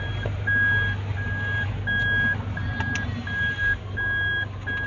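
Toyota Land Cruiser's reverse-gear warning chime sounding inside the cabin: a steady series of short high beeps, a little more than one a second, the sign that the car is in reverse. The engine hums low underneath.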